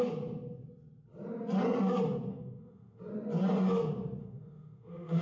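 Lioness roaring in a series of deep calls, four in a row, about one every two seconds, each lasting around a second.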